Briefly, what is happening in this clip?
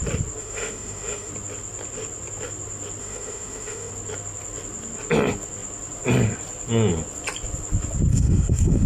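A person eating snacks close to the microphone.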